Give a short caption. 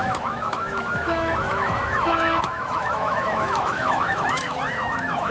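Several sirens sounding together: a fast, repeating yelp overlapping slow wails that sweep down and up in pitch.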